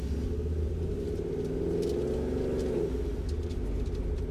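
Modified Ford Ranger pickup's engine and exhaust heard from inside the cab, running at low speed with a deep rumble. The engine note rises a little and drops back about halfway through.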